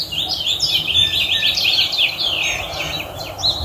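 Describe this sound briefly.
Small birds chirping and singing.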